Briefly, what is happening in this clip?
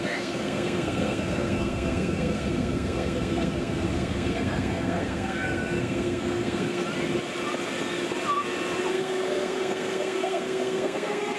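Steady machinery drone inside a tourist submarine's passenger cabin, with a few held hum tones over a constant rumble.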